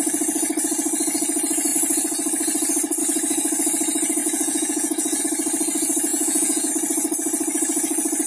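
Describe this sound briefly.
Compressed-air spray gun hissing as clear coat is sprayed onto a van body panel, over a loud, steady mechanical hum.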